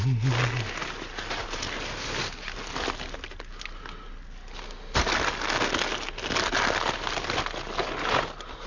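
Plastic produce packaging and bags crinkling and rustling as food is handled and shifted in a dumpster, louder for a few seconds about halfway through.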